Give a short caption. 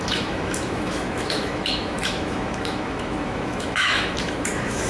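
Close-miked chewing of cooked abalone: scattered small wet mouth clicks and smacks over a steady low hum.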